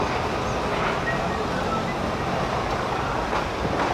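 Steady low engine rumble with a continuous hiss of outdoor noise. A few faint short chirps and a couple of brief clicks sound over it.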